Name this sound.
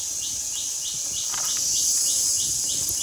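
insects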